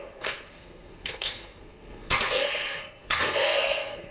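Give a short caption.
Toy gun firing.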